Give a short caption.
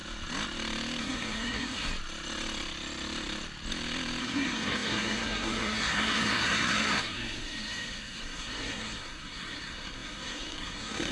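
Honda CRF250R's single-cylinder four-stroke engine revving up and down over and over as the rider works the throttle and gears.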